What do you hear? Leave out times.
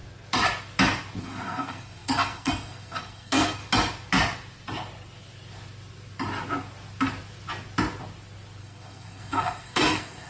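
A metal spoon stirring sautéed eggplant and ground chicken in a frying pan, with irregular scrapes and clicks against the pan, over a faint sizzle of the food frying.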